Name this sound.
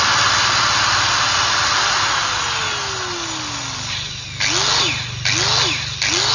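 angle grinder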